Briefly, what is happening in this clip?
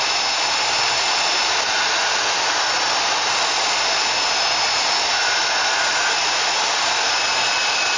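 Portaband portable bandsaw cutting thin-wall 304 stainless steel tube, running steadily with a high squeal from the blade in the metal.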